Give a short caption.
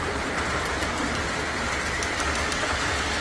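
Lionel O-27 Alco diesel model train running on its track: a steady rumble of wheels on rail over a low motor hum.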